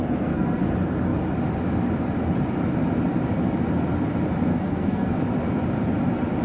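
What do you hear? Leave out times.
Airliner cabin noise in flight: the even, steady drone of the engines and rushing air, deepest and strongest in the low range, with no change throughout.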